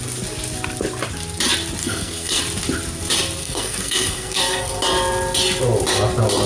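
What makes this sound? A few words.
wok stir-frying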